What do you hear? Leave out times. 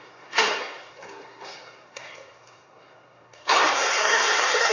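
A few knocks and rustles as someone climbs onto and settles in the seat of a Scag Tiger Cub zero-turn mower.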